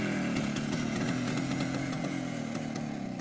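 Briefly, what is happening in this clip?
Small motorcycle ridden in tight circles, its engine revving up and down.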